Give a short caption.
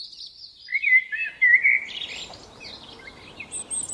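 Several birds chirping and trilling in quick, overlapping short calls.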